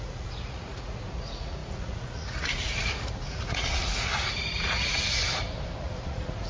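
A homemade paintbrush of green sprigs scratching and swishing over cardboard as mud paint is brushed on, starting about two and a half seconds in and lasting a couple of seconds, with a few faint bird chirps.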